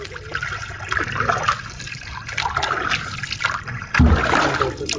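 Water trickling and dripping as a fishing net is hauled up out of the sea by hand into a small boat, with a single dull thump a little past halfway.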